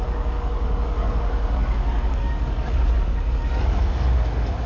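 Engine of a stripped-down Mercedes G-Wagon 4x4 convertible build, with no body panels, doors or roof, running with a deep low rumble as it drives slowly past, growing a little louder about three seconds in.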